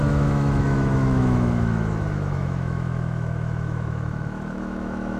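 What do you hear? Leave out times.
Yamaha XSR 125's single-cylinder four-stroke engine on its stock exhaust, heard from the rider's seat under way.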